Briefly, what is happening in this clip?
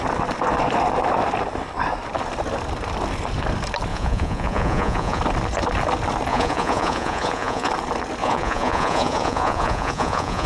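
Mountain bike riding down a rocky trail: continuous rattling and clattering of the bike and tyres over stones.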